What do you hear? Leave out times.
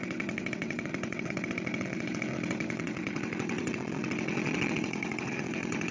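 Robin NB19-2 brush cutter's two-stroke engine running, which the seller calls very strong.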